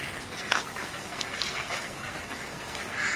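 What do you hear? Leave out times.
Mallard ducks giving scattered short calls over a steady hiss of outdoor background noise.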